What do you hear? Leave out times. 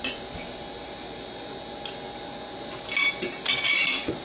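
Metal spoon and fork clinking and scraping against a plate while eating.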